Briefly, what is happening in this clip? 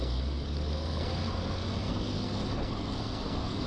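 A vehicle engine runs steadily at a low, even pitch.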